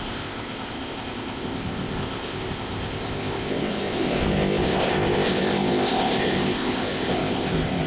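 Cat rubbing against stiff brush bristles: a steady rustling with a low rumble underneath, louder from about four seconds in.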